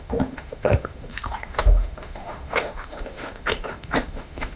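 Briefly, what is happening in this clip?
Bites into flaky puff pastry, crisp layers crunching and crackling, with chewing between bites.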